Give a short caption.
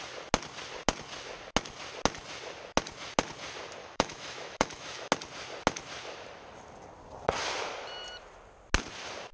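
Rapid gunfire from a semi-automatic long gun.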